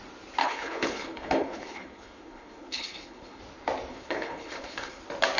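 Hard plastic and metal parts of a toddler tricycle clunking and knocking as they are handled, detached and set down, a series of separate knocks with a busier run of them near the end.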